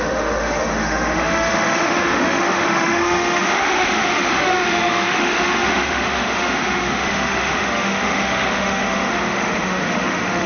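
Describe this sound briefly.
JCB 3DX Eco Xpert backhoe loader's diesel engine working under load.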